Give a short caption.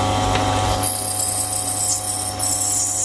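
Small metal lathe running with a steady motor hum while a high-speed steel tool turns an acetal plastic part down to size.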